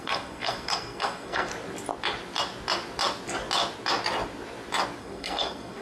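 Metal spoon repeatedly knocking and scraping against a kadai while cashews are stirred in hot ghee, a steady run of clicks at about three a second.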